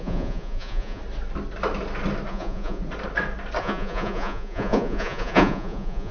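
Hotel room door being unlocked and opened: a series of clicks and knocks from the lock and handle, the loudest near the end.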